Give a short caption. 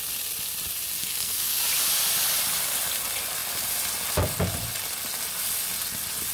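Vegetables sizzling in a hot non-stick wok as water is poured in, with a rush of hissing, to start the curry's gravy after the frying stage.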